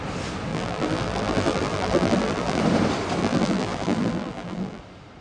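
A train passing: a rumbling, rhythmic clatter that swells and then fades away about five seconds in.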